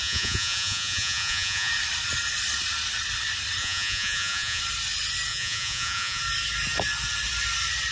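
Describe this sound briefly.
Steady insect chorus, a continuous high buzzing drone.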